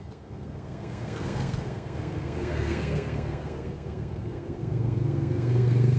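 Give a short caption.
A few light clicks of small plastic parts being handled.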